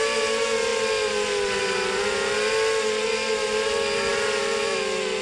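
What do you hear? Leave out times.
ZMR250 racing quadcopter's four T-Motor 1806 2300kv brushless motors spinning 5x4 props, whining at several close pitches that rise and fall continuously as the throttle changes through the flight, over a steady rush of air.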